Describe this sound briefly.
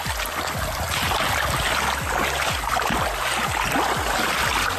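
Water splashing and sloshing irregularly around legs wading through a shallow, stony river, over the steady rush of the running stream.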